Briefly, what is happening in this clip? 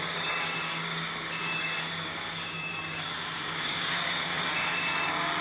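MX400 quadcopter's electric motors and propellers whirring, the pitch rising and falling as it manoeuvres, with a high beep repeating over and over: the low-battery warning.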